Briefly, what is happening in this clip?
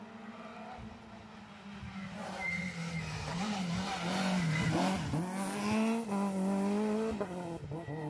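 Rally cars at speed.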